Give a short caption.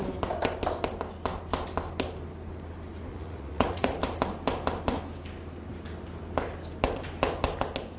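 Chalk writing on a chalkboard: quick clusters of sharp taps and scratches as each word is written, with short pauses between words, over a steady low hum.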